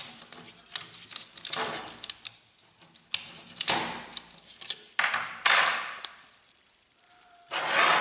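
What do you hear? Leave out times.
Flat screwdriver prying and scraping along the plastic cover of a laser printer fuser unit, with irregular rubbing scrapes and sharp plastic clicks as the cover's hooks are worked loose.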